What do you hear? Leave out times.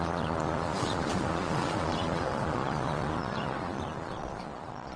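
Outdoor garden ambience.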